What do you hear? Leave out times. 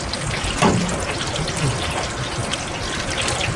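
Clinks and taps of cooking utensils at a food stall.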